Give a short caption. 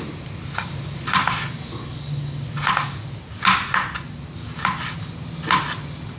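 A kitchen knife chopping tomatoes on a plastic cutting board.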